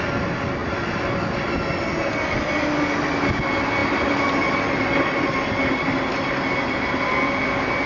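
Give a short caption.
Segway drive motors whining.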